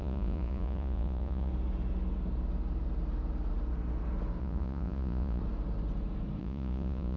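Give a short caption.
Vehicle cruising at speed on a smooth paved highway: a steady engine drone with road and tyre noise underneath.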